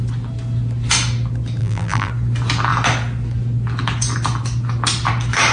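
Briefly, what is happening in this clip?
Casino chips clicking against one another as a hand picks them up, stacks them and sets them down on a craps table layout: scattered, irregular sharp clicks.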